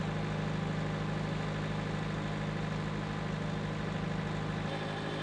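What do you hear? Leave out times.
Diesel engine of a Wood-Mizer portable sawmill running steadily, just after being started.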